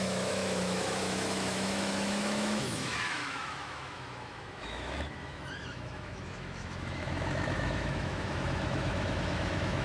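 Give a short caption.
Turbocharged diesel engine of a John Deere 6030 Limited Pro Stock pulling tractor at full throttle under load on the sled, with a high turbo whistle over a heavy engine note.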